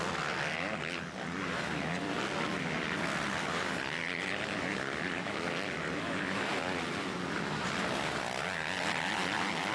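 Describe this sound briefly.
Several motocross bikes' engines revving up and down as they race on a dirt track, running steadily throughout.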